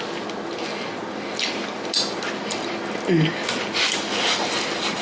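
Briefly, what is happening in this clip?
Close-miked eating mouth sounds: scattered short smacking clicks as sauce is licked off the fingers, with two brief low hums of the voice.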